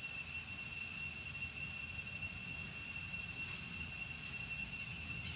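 Steady outdoor background: an unbroken high-pitched drone made of two even tones over a low rumble, with no animal calls.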